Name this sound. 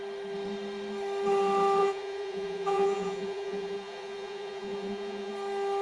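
CNC router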